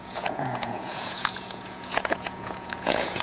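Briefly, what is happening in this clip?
Clear hard plastic packaging being pried and cracked open with a pen tip and fingers: irregular sharp clicks and crackles, with bursts of plastic crinkling. A television plays faintly in the background.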